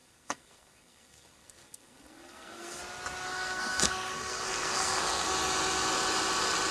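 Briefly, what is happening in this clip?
A few handling clicks and knocks.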